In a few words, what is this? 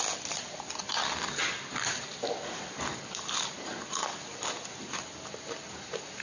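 crunchy food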